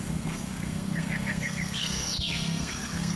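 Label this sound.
birds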